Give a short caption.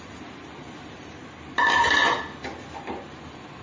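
Kitchenware clatter.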